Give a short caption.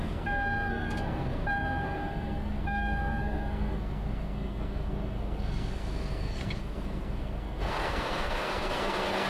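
A supercharged Toyota 3.4L 5VZ-FE V6 in a third-generation 4Runner starts up and idles on its test start after a valve cover gasket job.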